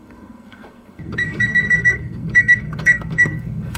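Frigidaire electric range's control panel beeping: a run of rapid beeps, then four short single beeps, over a low steady hum that starts about a second in.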